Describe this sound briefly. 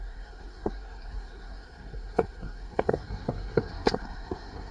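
Motorcycle engine running low and steady at slow speed.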